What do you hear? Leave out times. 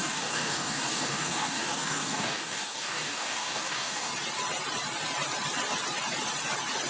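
Large sawmill band saw running and ripping bengkirai hardwood boards fed through by hand.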